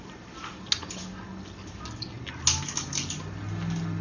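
Close-miked wet chewing and mouth sounds of someone eating, with scattered small clicks. A low steady hum comes in about halfway through and lasts almost to the end.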